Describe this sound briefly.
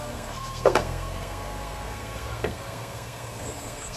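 Opel Astra TwinTop's electric folding hard top in operation: a steady motor whine that shifts in pitch, broken by several clunks as the boot lid and roof sections move and lock.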